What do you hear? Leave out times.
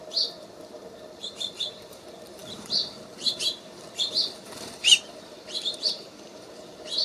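Small birds calling around a feeder.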